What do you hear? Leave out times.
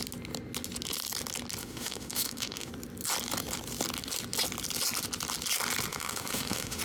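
Foil trading-card pack wrapper being torn open and crinkled by hand.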